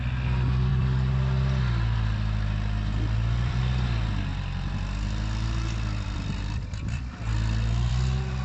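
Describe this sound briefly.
Kubota tractor's diesel engine working under load as it pushes soil with a front dozer blade. Its pitch rises and falls over and over as the load comes and goes, with a few knocks.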